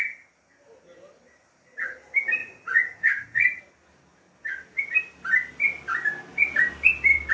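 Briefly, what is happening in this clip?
Caged yellow-vented bulbul (trucukan) singing.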